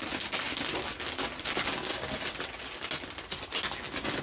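Wrapping paper on a parcel rustling and crinkling as it is handled and pulled at, with a few sharp crackles, the loudest about three seconds in.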